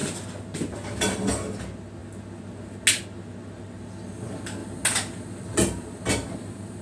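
A frying pan being set on and moved about the metal grate of a gas hob, giving scattered sharp clinks and knocks, about eight in all, the loudest about three and five seconds in.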